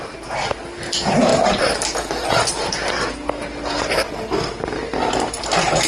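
A Bernese mountain dog and a beagle playing tug-of-war with a toy: faint, short low play growls and scuffling, with a few small clicks.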